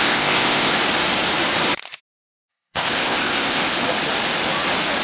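Waterfall pouring into a rocky pool: a steady, loud rush of falling water, cut off to silence for about a second around two seconds in.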